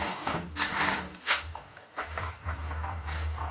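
A hand stirring and rubbing a dry, crumbly groundbait mix of roasted corn bran and powdered fish feed in a plastic basin, making irregular scratchy rustling and scraping over a low, steady hum.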